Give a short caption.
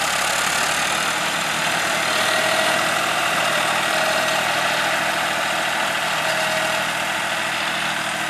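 John Deere 5310 tractor's three-cylinder diesel engine running steadily under load while its PTO-driven Swan rotavator tills the soil.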